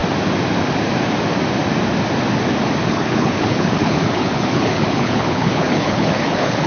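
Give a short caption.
Broad waterfall pouring over a stone dam wall into a pool, a steady, dense rush of falling water.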